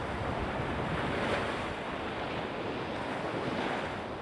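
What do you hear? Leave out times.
Outdoor ambience of wind and harbour water.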